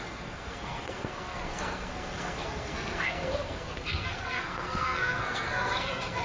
Noe Valley, San Francisco, CA, USA - Elevation Sound Walk
Recordings starting at the top of Billy Goat Hill Park and ending in Mission. Recordings took place every 5 minutes for 1 minute and was then added together in post-production. The path was decided by elevation, starting from high to low.
19 September